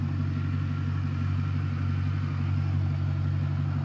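Cadillac STS-V's supercharged 4.4-litre Northstar V8 idling steadily through a Magnaflow exhaust with an X-pipe and exhaust cutouts, giving a deep, even burble.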